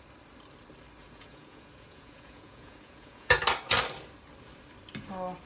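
Minced pork with chilli and garlic sizzling quietly in a frying pan. About three and a half seconds in come two loud, sharp bursts close together, followed by a short voiced sound.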